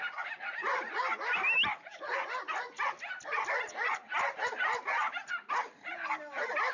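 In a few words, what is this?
dog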